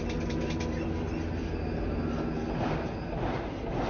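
A steady, low mechanical hum, with rapid faint clicks in the first second and indistinct voices in the background near the end. No gunshot.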